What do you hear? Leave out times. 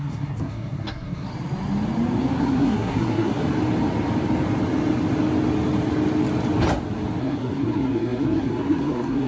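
Mack LR garbage truck's diesel engine idling steadily.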